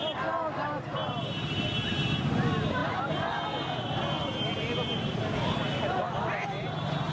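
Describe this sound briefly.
Busy street traffic, engines running and vehicle horns honking.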